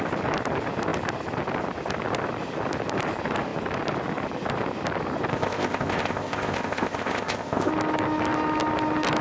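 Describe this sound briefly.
Passenger train running at speed, heard from an open coach door: wheel clatter with many sharp clicks and wind rushing on the microphone.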